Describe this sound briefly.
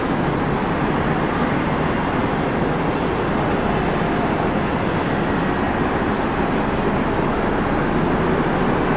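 Jet aircraft engine noise at an airport.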